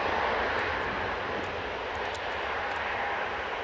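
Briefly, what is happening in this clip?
Airbus A350-900's Rolls-Royce Trent XWB turbofans running at low taxi thrust.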